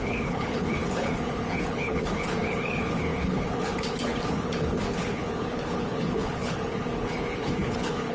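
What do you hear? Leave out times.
KiHa 40 diesel railcar running along the line, heard from inside the cab: a steady engine hum with irregular clicks and knocks from the wheels on the track.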